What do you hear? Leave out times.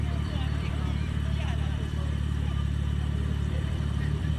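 A car engine idling steadily with a deep, low exhaust note, with people talking in the background.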